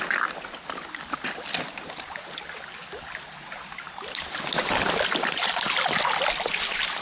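Water splashing at the stream surface as a hooked small brown trout thrashes close in while being brought to the net. A dense run of small splashes starts about four and a half seconds in, after a quieter stretch with a few faint clicks.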